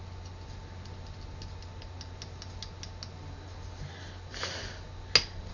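Light tapping clicks, a quick run of about four a second for roughly three seconds, as loose glitter is tapped off a freshly glittered false nail on a plastic nail wheel. Near the end a brief soft rustle and one sharper click.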